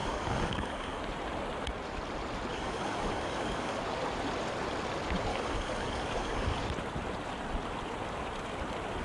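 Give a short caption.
Small seasonal waterfall running steadily down a rock cliff, a constant splashing trickle of water.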